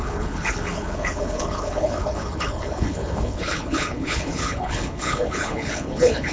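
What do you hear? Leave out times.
Metal spatula scraping and knocking on a large flat iron griddle.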